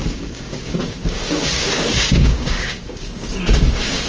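A foam-packed 3D printer being pulled up out of a cardboard box: the foam packing scrapes and rubs against the cardboard, with a heavy knock a little past halfway and a lighter one near the end.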